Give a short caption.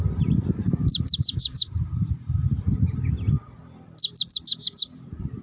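Cinereous tit (gelatik batu) singing.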